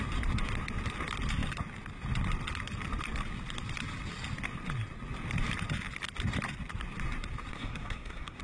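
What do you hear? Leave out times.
Mountain bike ridden fast over a gravel trail: tyres crunching on the surface and the bike rattling, with many sharp knocks as it goes over bumps.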